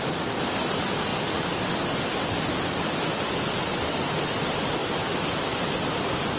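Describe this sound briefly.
Water pouring over the concrete spillway of a steel slit sabo dam and crashing into the river pool below.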